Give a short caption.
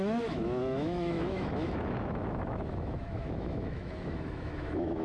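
KTM 65 dirt bike's small two-stroke single-cylinder engine revving hard under riding. Its pitch climbs and drops over and over as the throttle is worked through the track's corners and straights.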